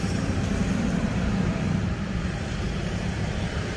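Steady low rumble with a faint even hiss above it; no distinct events.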